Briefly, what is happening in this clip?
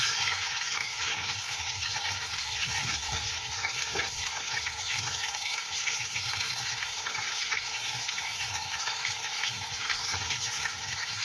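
Marinated fish pieces frying in hot oil in a pot: a steady, dense sizzle full of small crackles, which sets in as the first piece is laid into the oil.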